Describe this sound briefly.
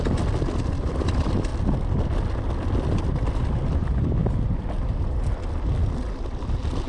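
Mountain bike rolling fast down a dry dirt trail: steady wind buffeting on the microphone over the tyres running on dirt, with scattered small clicks and rattles from the bike over bumps.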